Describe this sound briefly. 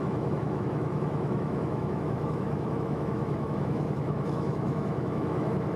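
Semi-truck cruising at highway speed: a steady drone of diesel engine and road noise that holds even throughout, with no shifting or braking.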